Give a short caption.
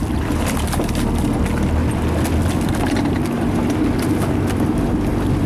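A motorboat running alongside.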